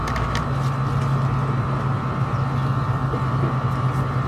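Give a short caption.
Steady mechanical hum.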